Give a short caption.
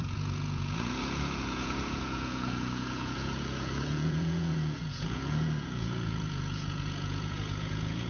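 Porsche 911 GT1's twin-turbo flat-six running at a low, steady idle, with about four short, light throttle blips that briefly raise and drop the pitch as the car rolls off slowly.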